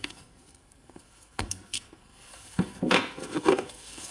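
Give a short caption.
Irregular metal clicks, scrapes and knocks of hand tools working inside the greasy chuck bit holder of a DeWalt DCH133 rotary hammer: a flat screwdriver scraping out old grease.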